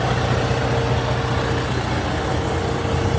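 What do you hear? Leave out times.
Diesel engine of a 2007 Freightliner Columbia truck tractor idling steadily.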